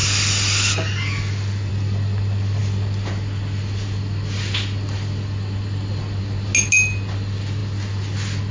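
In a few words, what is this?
running water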